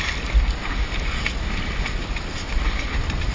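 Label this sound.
fish splashing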